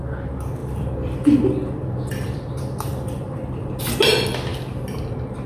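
Metal forks clinking and scraping on ceramic plates as instant noodles are twirled and eaten, with short noodle slurps in between; the loudest is a brief burst a little past four seconds in.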